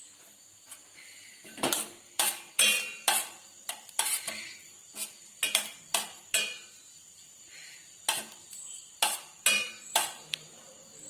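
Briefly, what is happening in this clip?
A metal spoon clinking repeatedly against a steel bowl while cauliflower florets are turned in beaten egg, some strikes ringing.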